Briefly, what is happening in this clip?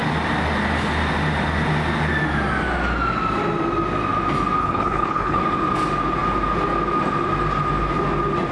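A Northern class 158 diesel multiple unit pulling away: its diesel engines hum steadily under power.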